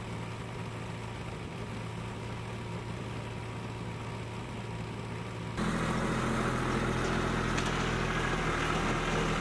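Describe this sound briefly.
Kubota B2261 compact tractor's diesel engine running steadily with a constant pitch while digging with the front loader.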